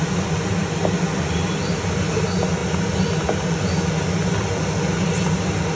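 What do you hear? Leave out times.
A pot of pasta and vegetables at a rolling boil over a steady low rumble.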